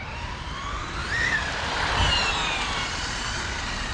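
Brushless electric RC car driving past at speed: its high motor whine rises in pitch as it approaches and drops as it goes by, loudest around the middle, over a steady low rumble.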